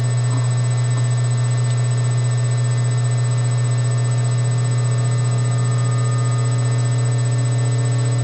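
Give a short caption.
Steady low electrical hum with a thin high whine above it, and fainter tones underneath that drift slowly upward in pitch.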